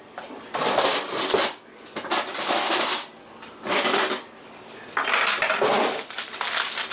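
Aluminum foil crinkling and rustling in several irregular bursts as it is peeled off a baked potato.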